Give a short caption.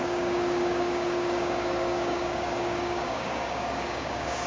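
Tri-Rail commuter train rolling into the station, its bilevel coaches passing at slow speed with a steady rumble.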